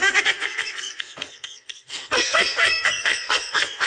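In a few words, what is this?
laughter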